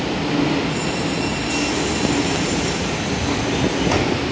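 A JR East 255 series electric train stands at the platform with a steady hum, and a faint high-pitched whine joins about a second in.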